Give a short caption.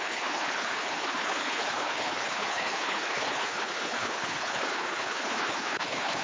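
River water rushing through whitewater rapids and over rocks, a steady, even roar.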